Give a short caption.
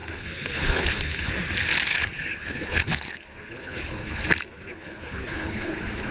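Stand-up jet ski's engine running hard, its pitch rising and falling with the throttle, under a steady rush of spray and wind over a camera mounted on the craft. Several sharp slaps as the hull hits the chop.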